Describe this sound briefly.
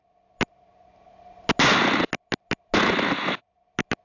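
Aircraft headset intercom and radio audio: a steady hum under hiss that slowly rises, with frequent sharp clicks and crackles.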